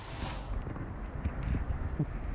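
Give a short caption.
Wind rumbling on the microphone, with several short handling knocks and clicks as the camera is moved.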